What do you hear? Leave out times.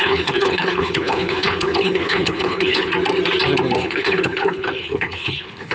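Comet 5 HP single-cylinder diesel engine turning over as it is being started after its fuel line was bled of air. It makes a steady hum with a fast, irregular clatter of clicks.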